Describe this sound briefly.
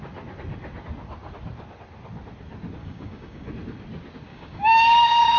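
Steam locomotive whistle.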